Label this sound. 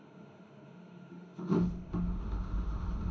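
electric motor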